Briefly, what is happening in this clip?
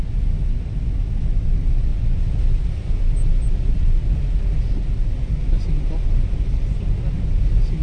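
Steady, loud low rumble of a car driving on a wet highway in heavy rain, heard from inside the cabin: tyre and road noise mixed with rain on the car.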